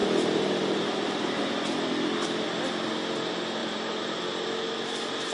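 A steady engine hum that slowly fades away, with a few faint ticks over it.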